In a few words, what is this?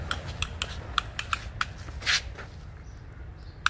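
tape measure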